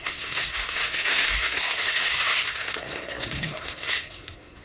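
Crinkling of a strip of thin, clear plastic packets of resin diamond-painting drills as they are handled and laid flat, strongest in the first three seconds. A short hummed vocal sound follows just after the middle.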